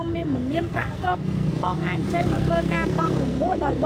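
A man talking over street traffic. A passing motor vehicle's engine hum grows louder from about a second in and fades near the end.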